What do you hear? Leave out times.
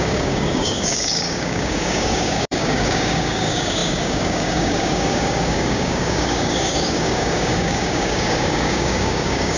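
Go-kart engine running hard, heard from the driver's seat, its pitch rising and falling gently through the laps.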